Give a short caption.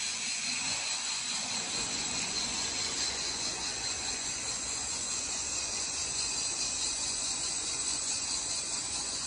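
Steady machine-shop noise: machinery running continuously with a strong high hiss and faint steady high whines, without a clear rhythm.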